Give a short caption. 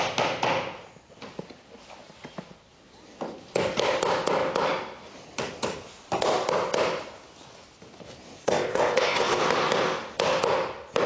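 Mallet tapping wooden plant-stand parts together.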